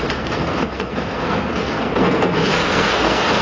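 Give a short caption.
A SANY hydraulic excavator demolishing a building: the machine's diesel engine runs under load amid the continuous, loud grinding and crashing of corrugated iron roofing, timber and masonry being ripped apart and falling.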